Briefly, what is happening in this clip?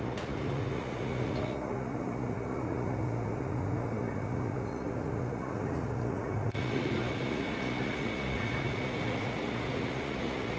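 Steady low mechanical hum.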